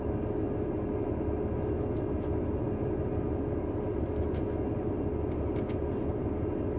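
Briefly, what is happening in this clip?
Caterpillar C9 ACERT diesel engine of a 2003 Neoplan AN459 articulated transit bus, heard on board, running steadily with an even hum.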